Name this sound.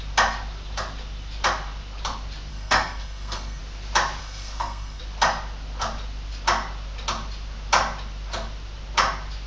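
clock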